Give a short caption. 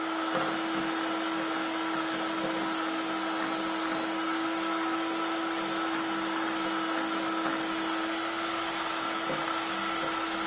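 Electric hand mixer running steadily at one speed, its twin wire beaters whisking a runny egg mixture in a glass bowl, with a constant motor whine.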